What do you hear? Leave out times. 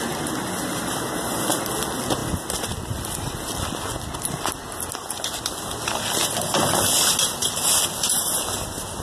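Steady rustling with scattered crackling clicks: footsteps through grass and woodchip mulch while a small basket is carried.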